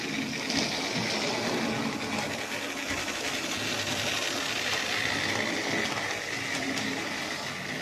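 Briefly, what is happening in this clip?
Hornby OO gauge Thompson L1 2-6-4 tank model locomotive running on track, the whir of its small electric motor and wheels on the rails.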